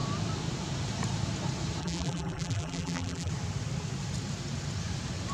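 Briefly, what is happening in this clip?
Steady low outdoor rumble.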